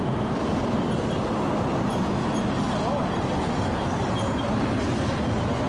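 Freight train passing close: a loud, steady rumble of wheels and cars on the rails, with a few faint high squeals.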